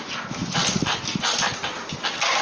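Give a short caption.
A dog playing tug with a rope toy hung from a tree branch, jumping and yanking at it: the branch and its leaves shake and rustle in several loud bursts, with small noises from the dog in between.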